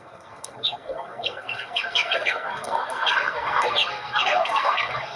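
Small songbirds chirping in a quick, overlapping jumble. The chirping starts about half a second in and fades out near the end.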